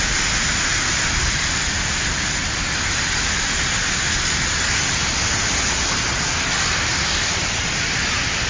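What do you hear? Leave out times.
Steady rushing of a mountain stream flowing over rocks.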